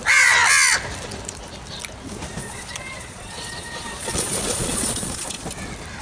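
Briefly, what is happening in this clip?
A flock of house crows cawing: about a dozen harsh caws, singly and in pairs, over the first two-thirds. A brief rush of noise follows later on.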